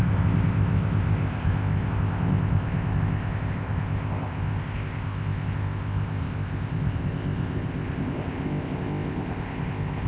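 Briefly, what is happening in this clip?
Steady low rumble of road traffic on a nearby highway, an even noise with no distinct events.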